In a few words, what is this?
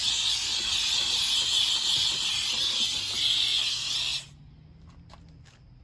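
steam cleaner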